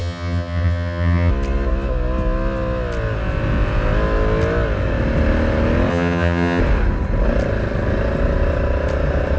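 Adventure motorcycle engine revving hard, its pitch rising and falling with the throttle, then holding steadier in the second half.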